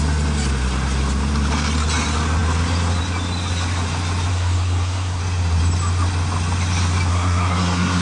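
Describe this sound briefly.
Komatsu bulldozer's diesel engine running steadily at work.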